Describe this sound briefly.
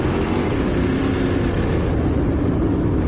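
Wingless 410 sprint car's methanol-burning 410 cubic-inch V8 running hard at racing speed on a dirt oval, heard from the cockpit.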